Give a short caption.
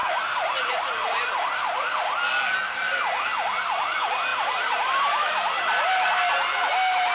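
Several sirens sounding at once, fast rising-and-falling yelps overlapping slower long wails.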